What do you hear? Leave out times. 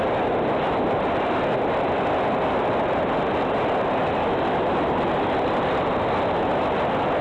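Steady loud rushing noise from the FPV plane's onboard audio: wind over the airframe while it glides with the motor throttled nearly off.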